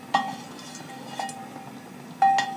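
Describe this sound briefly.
Wooden ladle knocking against the rim and sides of an aluminium cooking pot while scooping boiled chicken out of the stock. About six sharp knocks, some in quick pairs, each leaving a short metallic ring from the pot.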